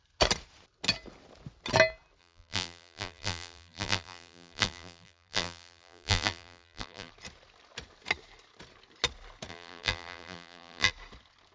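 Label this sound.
strikes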